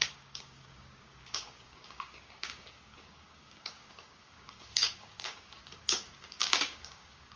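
Miniature schnauzer chewing in its dog bed: irregular sharp clicks and cracks, a few louder ones around the middle and again near the end.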